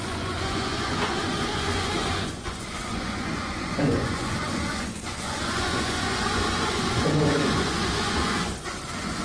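Steady hissing rumble of a small homemade robot driving on geared DC motors, its wheels rolling across a tiled floor.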